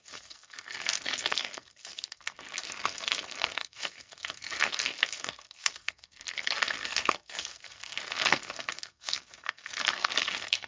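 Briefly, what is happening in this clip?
Clear-base crunch slime being squeezed and pressed by hand, giving dense crackling with many small sharp snaps.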